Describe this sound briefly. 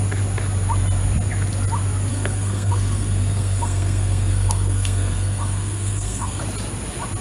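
Outdoor background: a steady high-pitched drone and a low hum.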